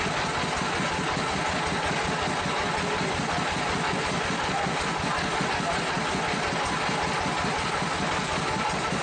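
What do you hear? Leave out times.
A sawmill's engine running steadily at idle, unloaded while the log is still being positioned, with a dense, even low pulsing throughout.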